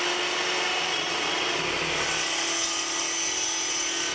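Ironton 14-inch dry cut metal chop saw, its carbide-tipped blade spinning and cutting through thin-wall steel square tube: a loud, steady cutting noise as the teeth take the metal off a chip at a time rather than grinding it.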